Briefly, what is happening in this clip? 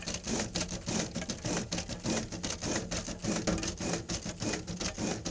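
Pitney Bowes W700 (Secap 11K) addressing printer put online and running.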